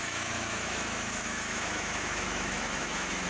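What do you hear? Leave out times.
Small engine on a portable band sawmill running steadily under load while the band saw blade cuts lengthwise through a log.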